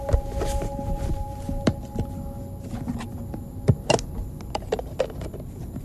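Cloth being handled and rustled, with scattered light taps and knocks, the sharpest about one and a half and three and a half seconds in. A steady high tone under it fades out about two and a half seconds in.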